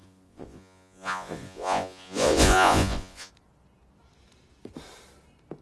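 A few dull thumps, then a loud crash-like impact noise about two and a half seconds in that lasts about a second. After that it falls quiet, with a couple of faint clicks.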